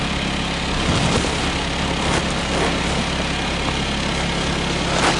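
An engine running steadily with an even low hum, with a couple of light knocks near the end.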